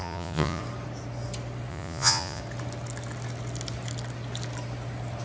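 Cooked bow-tie pasta being handled and tipped from a pot into a cast-iron pot of gravy, with a few sharp metal clinks of cookware. A steady low hum runs underneath.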